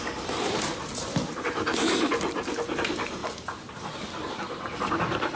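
Dog panting quietly, with faint scattered clicks throughout.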